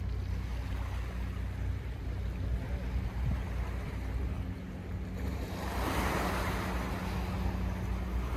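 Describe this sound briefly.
Small sea waves washing onto a pebble beach.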